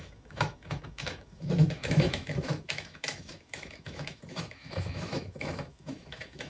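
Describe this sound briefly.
Small screwdriver working the logic board screws of a 2011 MacBook Pro A1286: irregular small clicks, taps and scrapes of the tool against the screws and the laptop's case.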